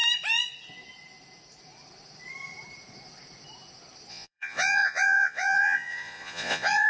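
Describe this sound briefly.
Bird-of-paradise giving loud repeated calls, each falling in pitch.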